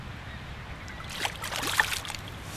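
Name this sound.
water splash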